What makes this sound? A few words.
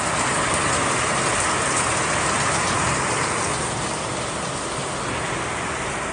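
rain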